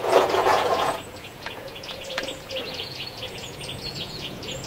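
A short scuff as a plastic catch can is set down and shifted on the brick drive under the car, then birds chirping faintly.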